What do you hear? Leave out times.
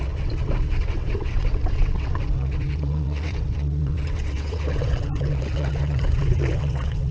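A small fish being handled on a gravel bank: scattered rustling, gravel crunching and the clinking of a metal fish lip-grip tool.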